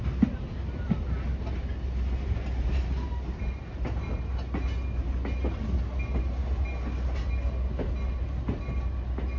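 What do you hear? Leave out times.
Passenger train running along the track.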